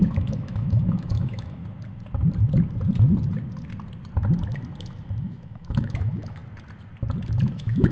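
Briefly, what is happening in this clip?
Muffled underwater noise from a GoPro camera in its waterproof housing.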